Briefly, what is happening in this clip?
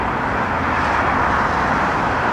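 Distant traffic on a multi-lane highway: a steady, continuous rush of tyres and engines with no single vehicle standing out.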